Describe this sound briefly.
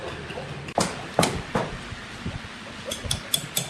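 Sharp knocks and clicks.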